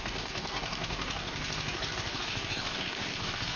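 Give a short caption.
Eicher 241 tractor's single-cylinder diesel engine chugging under load as it pulls a disc harrow.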